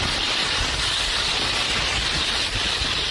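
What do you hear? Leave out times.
A dog eating dry kibble from a plastic bowl: faint crunching and small clicks of kibble against the bowl.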